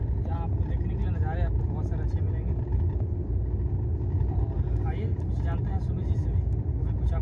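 Steady low rumble of a car's engine and tyres heard from inside the moving car's cabin, with a man's voice talking over it in short stretches.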